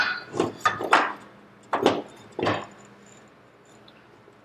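About six short metal clinks and knocks in the first three seconds, from a Dodge Ram front axle shaft and bearing being settled by hand into the passenger-side axle housing on a workbench.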